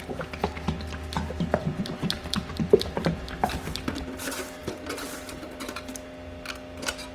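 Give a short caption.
Lid of a metal paint can being pried open with a flat tool: a run of small metal clicks and taps.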